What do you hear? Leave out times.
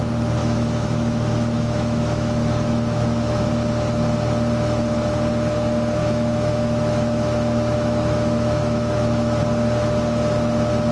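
Light aircraft's piston engine and propeller droning steadily in cruise, heard from inside the cabin.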